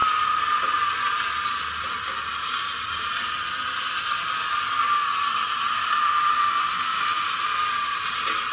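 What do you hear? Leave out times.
A toy's small solar-powered electric motor and plastic gears whirring steadily, with a high whine that wavers slightly in pitch.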